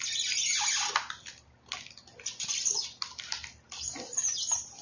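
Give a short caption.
Cardboard box and plastic wrapping rustling, scraping and crinkling in irregular bursts as a boxed solar lamp is slid out of its packaging.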